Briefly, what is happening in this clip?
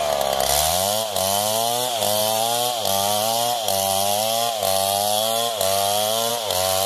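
Stihl MS070 chainsaw's big single-cylinder two-stroke engine running hard while ripping a log lengthwise into boards.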